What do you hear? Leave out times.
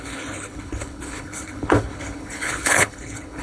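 A small ratcheting wrench and a cloth rag being handled at a workbench.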